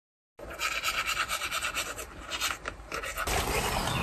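Complete silence for about half a second, then faint, scattered rustling and scratching sounds close by, with a low steady hum coming in near the end.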